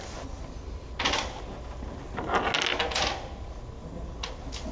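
Dominoes clacking on a wooden table as pieces are played: a light clatter about a second in, then a louder cluster of quick clicks near the middle, and a few faint taps near the end.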